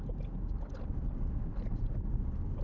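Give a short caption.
Steady low rumble of a moving vehicle, with a faint hum that shifts in pitch now and then.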